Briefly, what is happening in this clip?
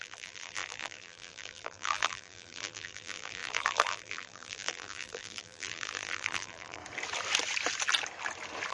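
Hands crushing and crumbling wet clumps of red dirt in a bowl of muddy water.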